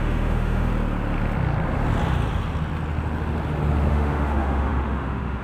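Vehicle engine and road noise heard on the move, with traffic around and wind on the microphone. The low engine rumble swells about three and a half seconds in.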